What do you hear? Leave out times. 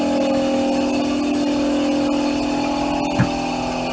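Air compressor running steadily while a spray gun hisses out contact adhesive.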